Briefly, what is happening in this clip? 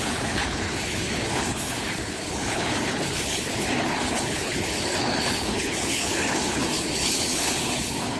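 Freight cars rolling past at speed: a steady loud rumble of steel wheels on rail, with the clickety-clack of wheels over rail joints.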